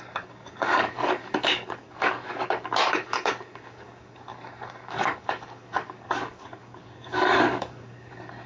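Wooden skewer pushed and twisted through holes in a thin plastic drink bottle: irregular scraping and crinkling of the plastic in short bursts.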